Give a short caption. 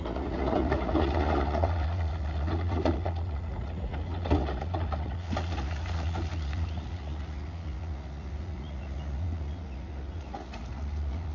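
Heavy construction machine's diesel engine running with a steady low drone.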